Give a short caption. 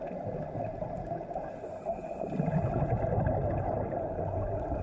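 Scuba regulator breathing, muffled underwater.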